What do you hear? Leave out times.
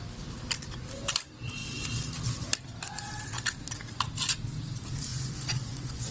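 Metal hand trowel digging and scraping through wet potting soil in a pot, with irregular scrapes and sharp clicks as the blade knocks the pot's side. The soil is being loosened to aerate it after waterlogging.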